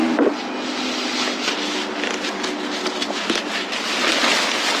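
3M spray gun hissing steadily as it sprays gelcoat, with a sharp click about half a second in.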